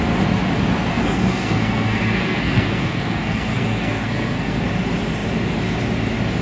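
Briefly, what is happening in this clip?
Business-jet turbofan engines running at taxi power.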